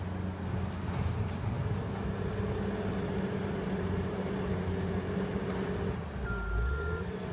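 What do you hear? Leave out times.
Caterpillar 980 wheel loader's diesel engine running steadily while its reversing alarm beeps in two spells.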